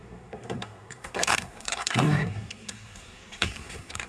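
Handling noise as the camera is picked up and moved: rustling and scraping, a heavy thump about two seconds in, and two sharp clicks near the end.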